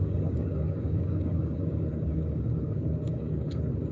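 Steady low engine and road rumble heard from inside the cab of a pickup truck driving along.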